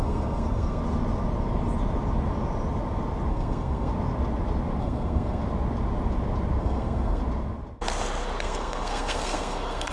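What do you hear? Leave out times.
Cabin noise of a Volkswagen Golf Mk7 1.6 TDI at highway speed: a steady low drone of engine and tyre-road rumble.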